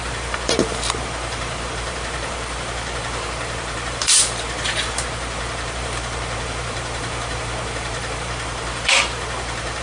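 Three short, sharp clicks or knocks from something handled close to the microphone, about half a second in, around the middle and, loudest, near the end, over a low steady hum.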